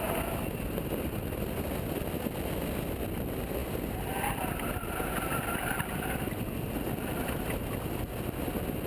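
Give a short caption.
Subaru WRX's turbocharged flat-four engine revving.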